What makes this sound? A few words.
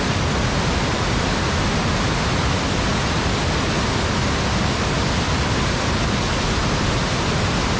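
waterfall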